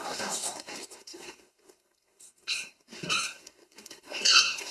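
Great Dane puppy mouthing a squeaky dog toy: first snuffling and rustling, then three short, high squeaks in the second half, the last one loudest.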